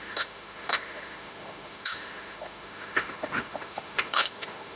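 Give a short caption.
Scattered sharp clicks and light clinks of a metal fork and tongs knocking against a nonstick cookpot and plate while spaghetti is lifted out and served.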